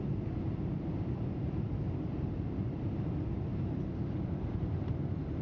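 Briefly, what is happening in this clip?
Steady cabin noise inside a Boeing 747-400 on final approach: engine and airflow rush, a dense low rumble that holds even.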